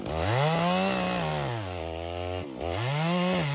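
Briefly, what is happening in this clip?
Stihl Magnum chainsaw cutting into a large tree trunk, the engine speed rising and falling over and over as the bar works through the wood.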